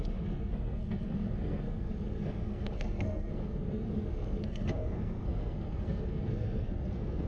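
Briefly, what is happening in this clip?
Steady, loud wind rumble buffeting the microphone of a camera on a moving road bike, heaviest in the low end.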